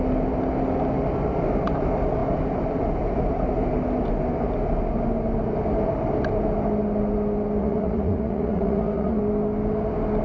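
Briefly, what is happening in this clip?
Car engine heard from inside the cabin at speed, over steady tyre and road noise, its note rising and falling with the throttle.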